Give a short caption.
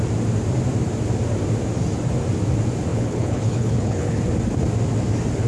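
Steady low drone of a ship's machinery and ventilation.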